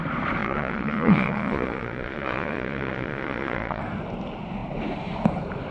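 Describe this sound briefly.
Ocean surf and whitewater washing and splashing around a surfer's camera, with wind buffeting the microphone.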